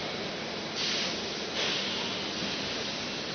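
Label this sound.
blow molding machine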